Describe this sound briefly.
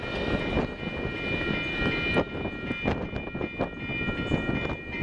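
Tail end of a double-stack intermodal container train rolling past and away, with strong gusty wind buffeting the microphone.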